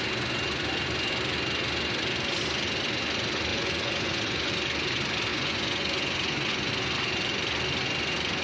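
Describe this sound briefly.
Puffed corn snack extruder line running at full production: a loud, steady mechanical drone with a constant high-pitched whine on top.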